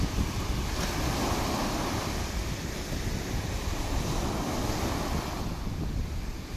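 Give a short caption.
Small surf breaking and washing up a sandy beach.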